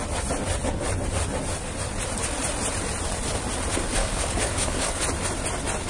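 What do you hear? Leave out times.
Stiff-bristled push brush scrubbing a rug soaked in soapy foam, a continuous wet scrubbing made of quick back-and-forth strokes.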